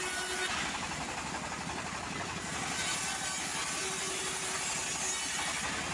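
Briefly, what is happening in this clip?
Homemade bandsaw mill running, its blade ripping lengthwise through teak boards. The noise is steady.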